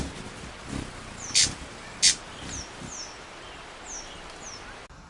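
Bird calls: about five short, high chirps, each falling in pitch, spaced through the middle of the clip over a steady background hiss. A few sharp ticks come at the start and about two seconds in, the loudest being the last. The hiss cuts off abruptly near the end.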